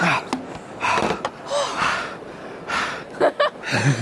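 Breathless, gasping laughter, with three sharp pops in the first second and a half from Cheatwell Squeeze Popper toys firing foam balls.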